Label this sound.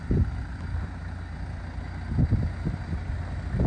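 wind noise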